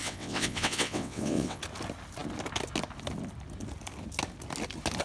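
Quad roller skates on a concrete sidewalk: irregular clicks and clatter from the plastic wheels and boots, with no steady rhythm.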